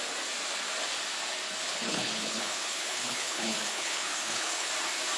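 Vacuum cleaner running steadily as the floor is vacuumed, with a couple of soft bumps from the wand about two and three and a half seconds in.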